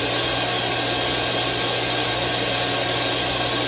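Well pump motor running, a steady hum with a hiss over it.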